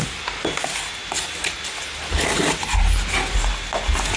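A cardboard box being handled and opened, with a plastic-wrapped bipod pulled out of it: a few light knocks and clicks of cardboard, then rustling and a dull bump about three seconds in.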